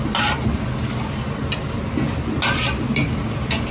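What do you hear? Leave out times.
Metal ladle stirring a simmering chili-bean sauce in an iron wok, with about half a dozen sharp clinks of ladle against the wok, over a steady low rumble.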